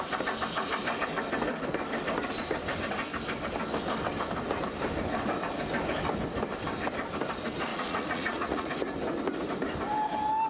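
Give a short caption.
A steam locomotive hissing out steam at rail level from around its cylinders, in gusts that swell and ease.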